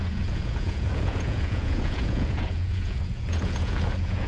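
Wind rumbling on a bike-mounted action camera's microphone as a mountain bike rolls down a dirt trail, with tyre noise and a few sharp rattles from the bike over bumps.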